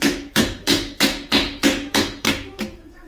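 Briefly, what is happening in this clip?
Hands slapping a 2 kg lump of wet celadon clay on a potter's wheel head, patting it into a cone.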